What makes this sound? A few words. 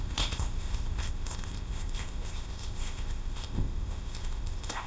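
slime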